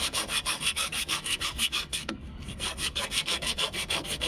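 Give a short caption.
Hacksaw blade sawing through a plastic PVC water pipe in rapid, even back-and-forth strokes.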